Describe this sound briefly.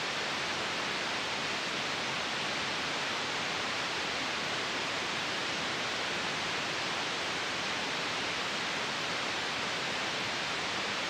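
A faint, steady, even hiss that does not change, with nothing else in it.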